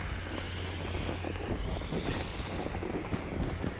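Wind rushing over the microphone while sliding over groomed snow, with the hiss and scrape of edges on the snow and a steady low rumble.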